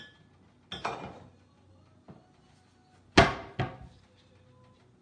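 Kitchen handling knocks as a bottle is fetched from a lower cabinet: a few light knocks, then two sharp bangs about half a second apart a little past halfway, the first the loudest, like a cabinet door being shut.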